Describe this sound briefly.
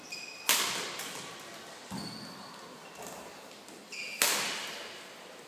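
Badminton singles rally.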